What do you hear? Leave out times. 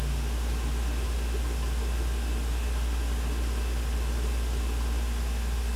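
Room ventilation running: a steady low rumble with a faint, even hum over it, unchanging throughout.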